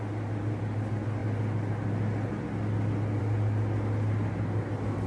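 Steady machine hum with an airy rushing noise over a low drone, growing a little louder in the middle.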